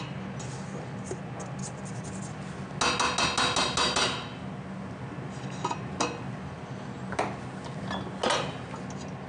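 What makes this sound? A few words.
mixing bowl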